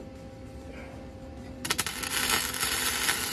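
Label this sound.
welder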